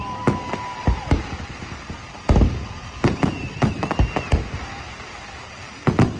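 Fireworks display: sharp bangs of bursting shells in irregular runs, the loudest about two and a half seconds in, with a quick cluster in the middle and two more near the end. A steady whistle sounds through the first second, and a higher whistle sounds during the middle cluster.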